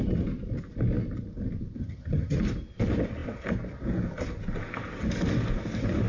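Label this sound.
kayak dragging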